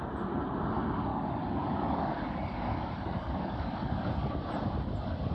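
Boeing 787 airliner on final approach with its landing gear down, its twin jet engines making a loud, steady noise that grows a little over the first couple of seconds as the aircraft draws closer.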